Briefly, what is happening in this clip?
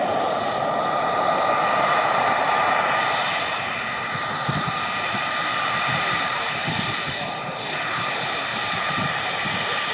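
Radio-controlled scale Huey (Bell UH-1) model helicopter flying, a steady high whine from its drive and rotors.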